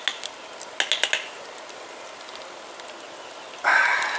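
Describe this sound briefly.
Metal spoon clinking against a camp pot of cooked omelette.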